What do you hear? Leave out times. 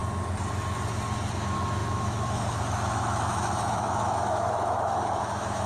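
CSX diesel freight locomotives passing close by with a steady low engine rumble.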